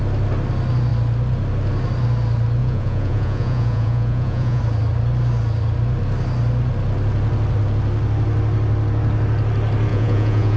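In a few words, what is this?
tractor engine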